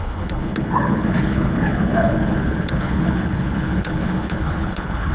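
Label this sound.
vehicle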